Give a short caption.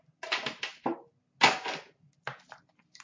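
Upper Deck The Cup metal card tin and the cardboard box inside being handled: an irregular run of short rustles, scrapes and taps as the tin lid comes off and the box is lifted out.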